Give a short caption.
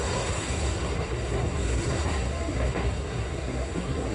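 Passenger train running along the track, heard from on board: a steady low rumble of wheels on rails with a few sharp clicks over rail joints.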